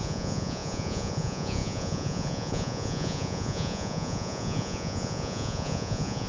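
Outdoor ambience: a steady high insect drone with scattered short bird chirps, over a low steady hum.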